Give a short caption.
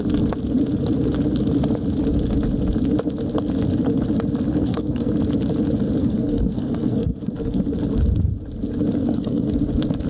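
Steady drone of a boat engine heard underwater, with a low rumble beneath it and a few brief dips in level.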